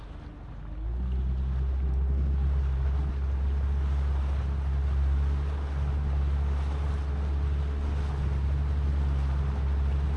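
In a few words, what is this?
outboard motor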